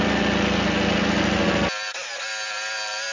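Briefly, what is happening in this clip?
INGCO cordless jigsaw cutting a ceramic tile, its motor whine wavering in pitch as the blade works through the tile.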